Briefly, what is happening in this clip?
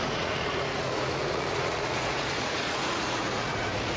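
Airbus A320-214 airliner with CFM56 engines landing: a steady rush of jet engine noise as it comes in on approach, touches down and rolls out along the runway.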